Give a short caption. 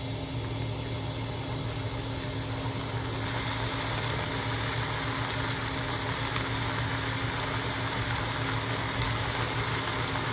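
Sardines simmering in a pan of soy broth, with a steady motor hum over the bubbling. The hum cuts off suddenly. A few sharp clicks and knocks follow as a ceramic plate is set down and handled on a wooden table.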